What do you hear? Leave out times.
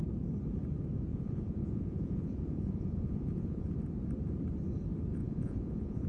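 Steady, deep rumble of an Airbus A321-231's IAE V2500 turbofan engines and the rushing air, heard from inside the cabin with the aircraft in flight.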